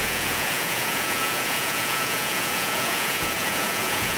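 Heavy rain on a corrugated metal roof, a steady hiss.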